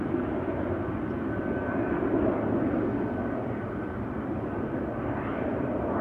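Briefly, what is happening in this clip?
Boeing 737-800's CFM56-7B turbofan engines at takeoff power as the airliner lifts off and climbs past.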